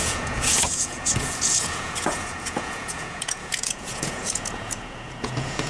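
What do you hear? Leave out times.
Hands working 3D-printed plastic pieces, snapping and peeling away support material.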